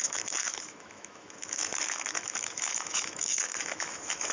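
Foil trading-card pack wrapper being torn open and crinkled by hand, in two stretches of irregular crackling with a short pause about a second in.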